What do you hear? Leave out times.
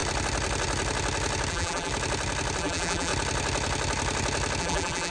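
Multi-needle embroidery machine stitching.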